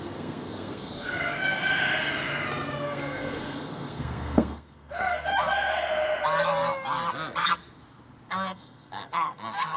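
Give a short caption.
Farmyard poultry calling: geese honking and hens clucking in short bursts.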